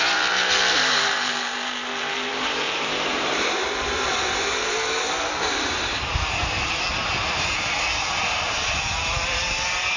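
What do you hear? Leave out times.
Several 100cc two-stroke Leopard kart engines racing, their overlapping notes rising and falling as the karts accelerate and back off through the corners.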